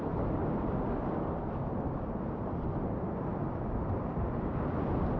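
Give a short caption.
Whitewater rapids rushing and churning around a kayak, heard up close from the paddler's position. It is a loud, steady, deep rush of water with little hiss on top.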